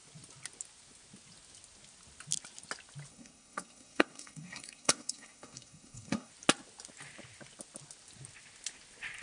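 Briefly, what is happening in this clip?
Underwater sound of a sea loch heard through a hydrophone: scattered sharp clicks and snaps.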